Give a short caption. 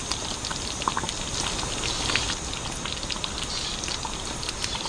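Beef stew simmering in a Captain Stag 14 cm cast-iron cocotte, with small, soft bubbling pops scattered over a steady faint hiss.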